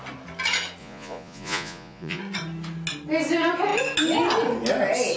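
Knives and forks clinking and scraping on dinner plates, in small scattered clicks. From about halfway in, a louder pitched sound that wavers up and down in pitch joins the clinking.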